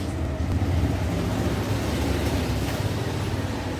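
A road vehicle's engine running steadily: a low, continuous rumble with traffic-like noise over it.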